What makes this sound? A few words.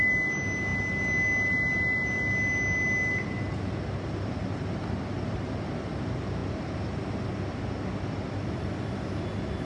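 train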